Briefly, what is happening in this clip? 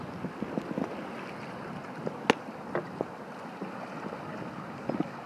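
Choppy lake water lapping, under a steady hiss of wind and small waves, with a few sharp slaps or knocks scattered through.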